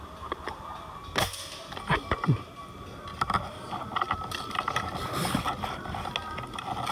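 A single sharp crack of an air rifle being fired, about a second in, followed by scattered lighter clicks and knocks from handling the gun.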